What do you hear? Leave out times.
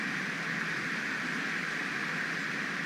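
Steady loud rush of a cascade of water pouring through a narrow rock slot.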